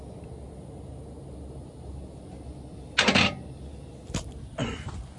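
Steel hand tools clanking and knocking on a bush hog mower's frame as its rear wheel is adjusted with wrenches: one louder clank about two and a half seconds in, then a few lighter knocks, over a steady low rumble.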